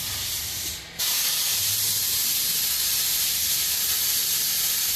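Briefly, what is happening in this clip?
Loud, steady hiss of a power cutter slicing through steel at the rear frame of a Jeep Wrangler JL, cutting off the factory suspension mounts to fit a long-arm kit.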